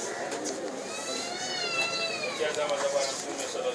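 Women wailing in grief: long, high, wavering cries that rise and fall, one after another, over a general murmur of voices.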